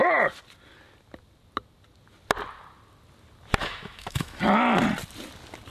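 Mil-Tec mini hatchet chopping into a knotty piece of firewood on a chopping block: two sharp strikes about a second apart in the middle, the second driving the blade in and leaving it stuck. A man's short vocal sounds come near the start and just after the strikes.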